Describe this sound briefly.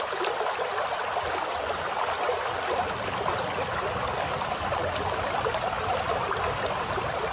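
Shallow creek running over stones: a faint, steady rush of flowing water, with a few small ticks here and there.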